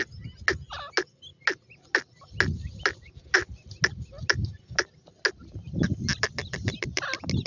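Grey francolins and their chicks giving a run of short, sharp clicking clucks, irregular at about two a second and coming quicker near the end. Under the clucks is low scuffling and fluttering from the chicks dust-bathing in the dirt.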